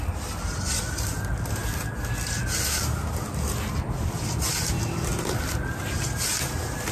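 A shovel scraping and cutting into soil in several short strokes, over a steady low hum. A faint distant siren rises and falls twice.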